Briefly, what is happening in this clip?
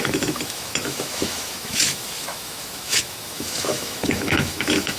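Steel gears and parts of a 1957 Chevrolet truck Eaton limited-slip differential clicking and clinking as they are moved by hand inside the differential case, being re-meshed after sitting one tooth out of line. The clicks come irregularly, a few at a time.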